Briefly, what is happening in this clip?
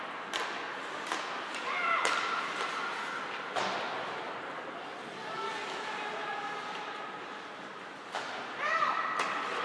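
Ice hockey play in an indoor rink: scattered sharp knocks and thuds of sticks, puck and boards.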